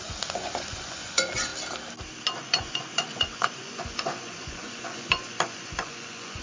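Sliced onions sizzling in hot oil in an aluminium pot, almost browned, while a steel ladle stirs them, scraping and knocking against the pot in frequent sharp clicks, a few with a brief metallic ring.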